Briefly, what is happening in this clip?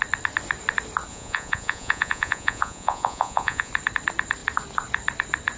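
Phone's on-screen keyboard tapping as a text message is typed.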